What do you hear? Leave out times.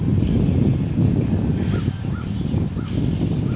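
Wind buffeting the camera's microphone: a loud low rumble that rises and falls with the gusts.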